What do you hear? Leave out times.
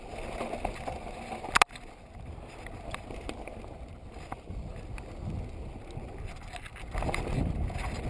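Mountain bike riding fast down a dirt trail: tyres on loose dirt and the bike rattling, with wind rushing on the microphone in surges of low rumble.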